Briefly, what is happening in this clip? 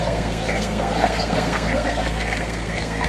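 Waterhole ambience: many quick, high bird chirps and twitters over a steady low hum.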